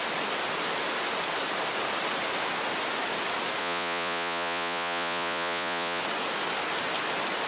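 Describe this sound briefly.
Steady rain falling, an even hiss that doesn't change through the whole stretch.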